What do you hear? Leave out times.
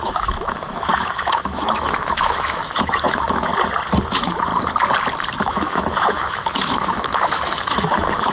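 Choppy lake water lapping and splashing against a kayak's hull as it is paddled along, a steady wash with small splashes throughout.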